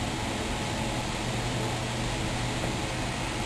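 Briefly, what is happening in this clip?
Steady hum and hiss of continuous background machine noise.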